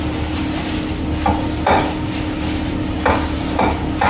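A handful of faint, light taps and rubs against a plate as garnish is placed around its edge, over a steady low hum.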